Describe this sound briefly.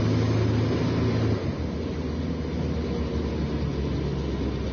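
Mercedes-Benz OM 906 LA inline-six diesel of a Mercedes-Benz O500U city bus, heard from inside the bus, running steadily. Its note rises and falls several times as the engine speeds up and settles.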